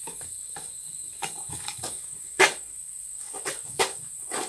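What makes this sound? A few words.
gunshot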